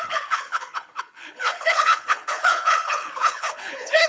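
People laughing loudly, in quick repeated peals.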